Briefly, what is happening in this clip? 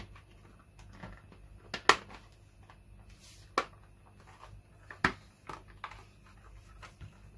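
Plastic casing of a portable cassette radio being handled and pressed back together: scattered light clicks and knocks with bits of rustling.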